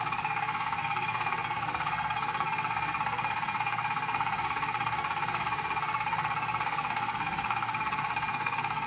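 Common rail diesel injector on a CRI100A injector test bench firing over and over, a rapid, even ticking buzz at a steady rate.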